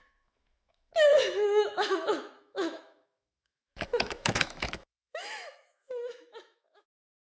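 A person's voice in several short bursts without clear words, separated by pauses and growing fainter.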